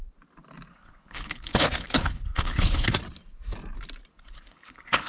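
Footsteps crunching and scraping on loose, brittle lava rock: a run of irregular crunches through the middle, then more near the end.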